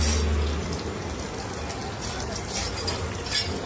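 Tap water running and splashing into a plastic bowl, over a low steady hum that is louder for the first second. A few sharp knocks come near the end.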